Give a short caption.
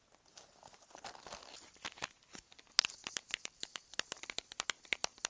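A leaf-print zip pouch being zipped and handled right against an earphone microphone. It makes irregular scratchy clicks and rustles.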